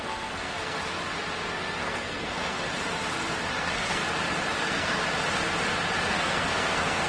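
Valtra T214 tractor's six-cylinder diesel engine running under load while its front-mounted flail mower shreds a green cover crop, a steady noisy running sound that grows slowly louder as the tractor approaches.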